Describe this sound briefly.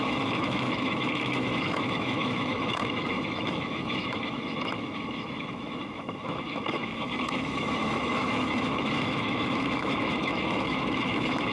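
Dune buggy engine running steadily as the buggy drives along a dirt track, with a few sharp knocks as it jolts over bumps.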